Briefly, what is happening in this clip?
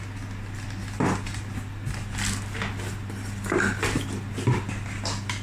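Plastic-wrapped hair styling attachments, a hair dryer and their cardboard box being handled: scattered knocks, clicks and crinkles in short clusters, over a steady low hum.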